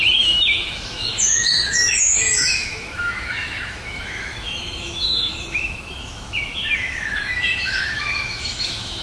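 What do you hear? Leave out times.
Several songbirds singing at once: a dense, overlapping chorus of short chirps and trills that swells and eases in phrases, over a faint steady low rumble.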